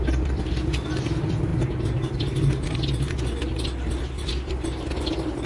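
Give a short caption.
Wires and connectors of a truck's dashboard wiring harness being handled, giving scattered light clicks and rustles.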